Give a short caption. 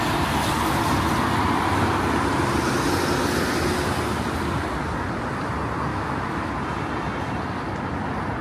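Road traffic: a steady noise of cars and taxis driving along a multi-lane city road.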